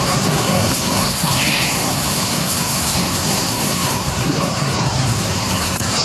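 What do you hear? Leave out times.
Automatic two-colour LED screen printing machine for cosmetic jars running: a steady mechanical hum with a constant hiss over it.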